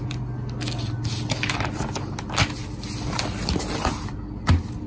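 Sheets of a large newsprint newspaper rustling and crinkling as they are handled and folded, with scattered sharp crackles and a short thump near the end.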